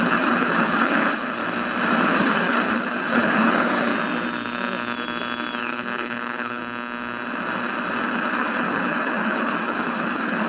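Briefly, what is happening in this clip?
Din of a large crowd heard through an old, noisy recording with a steady electrical hum.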